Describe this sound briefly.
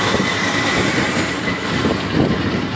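A 1971 Chevevelle's engine idling steadily.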